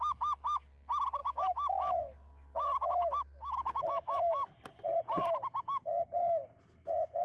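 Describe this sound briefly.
Doves cooing, one short rhythmic coo phrase after another.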